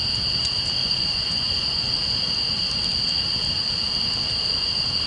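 Steady, high-pitched chorus of night insects holding two pitches, with a few faint crackles from a wood campfire.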